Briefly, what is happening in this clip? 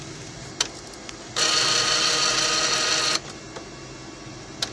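Epson T60 inkjet printer's mechanism working.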